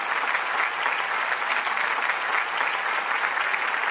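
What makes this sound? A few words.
applause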